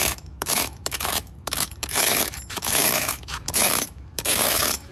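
Long-handled metal weed scraper scratching weeds and grit out of the joints between brick paving stones, in repeated rough strokes about two a second with short pauses between them.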